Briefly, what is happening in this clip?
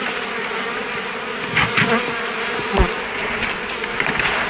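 Honeybees buzzing around their opened nest as the comb is taken out, a droning hum that wavers in pitch. Scattered knocks and rustles from handling come through it.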